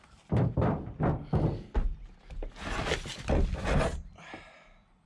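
A run of heavy thuds and knocks on a small Geo car's sheet-metal body as a man climbs up and stands on its roof, about eight to ten in quick succession, fading out near the end.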